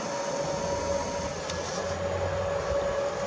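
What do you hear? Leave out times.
An electric locomotive-hauled PKP Intercity train approaching a station: a steady low rumble and hum with a steady mid-pitched tone running through it.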